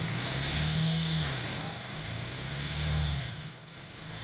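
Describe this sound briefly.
Sewing machine doing free-motion embroidery.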